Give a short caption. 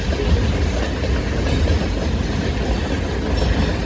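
Freight cars of a Norfolk Southern mixed manifest train rolling past at steady speed: tank cars, covered hoppers and boxcars. A steady low rumble with the wheels clicking over the rail joints.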